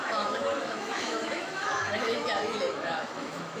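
People talking, with voices overlapping in conversational chatter.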